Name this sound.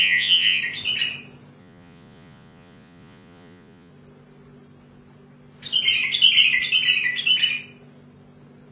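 bulbul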